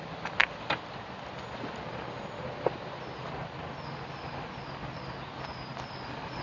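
Stiletto high heels clicking sharply twice on stone paving, then once more about two seconds later, over steady outdoor background noise.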